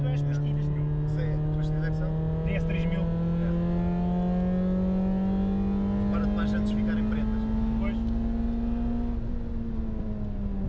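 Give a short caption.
Citroën Saxo Cup race car's 1.6 16-valve four-cylinder engine, heard from inside the cabin while it is driven hard on a circuit.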